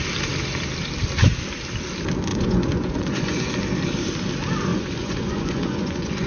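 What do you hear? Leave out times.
Chicken pieces sizzling as they are laid into hot oil in a steel paella pan. The sizzle swells each time more pieces go in. A few sharp clicks come from metal utensils knocking the pan.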